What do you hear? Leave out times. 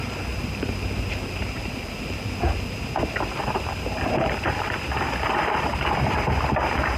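Mostly near silence with faint quiet chewing of a cake.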